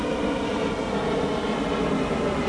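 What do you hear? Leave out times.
Steady mechanical drone: a low rumble with a layered hum over it, slowly growing a little louder.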